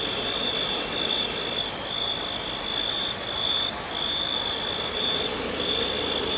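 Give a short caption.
Night insects trilling.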